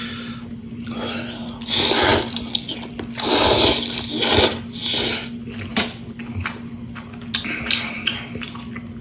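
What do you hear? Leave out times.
Neoguri instant ramen noodles being slurped and chewed.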